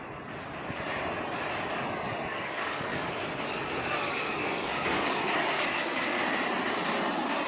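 Lion Air Boeing 737 airliner's jet engines on landing approach: a steady rushing rumble with a whine that falls in pitch as the plane passes, growing louder to a peak shortly before it reaches the runway.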